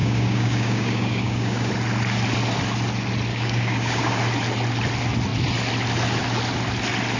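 Steady low drone of a motorboat engine out on the lake, with small waves lapping at the rocky shore.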